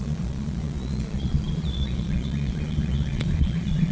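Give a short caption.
Outdoor background.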